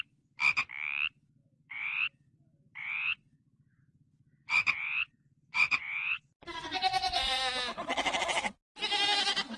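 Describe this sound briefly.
A horse whinnying, one call sliding down in pitch.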